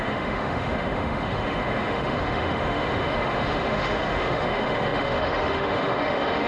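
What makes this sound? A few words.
diesel locomotive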